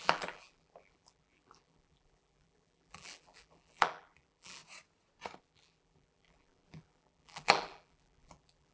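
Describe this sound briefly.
Chef's knife chopping a peeled onion on a wooden cutting board.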